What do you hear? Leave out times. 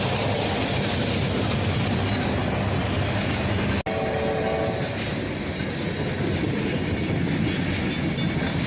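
Freight locomotive's multi-tone horn sounding two long blasts.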